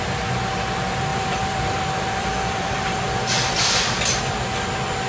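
Steady mechanical hum and rush of a repair shop's running machinery, with a constant whine. Three short hisses come about three and a half to four seconds in.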